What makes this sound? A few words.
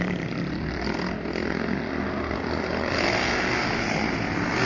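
quad bike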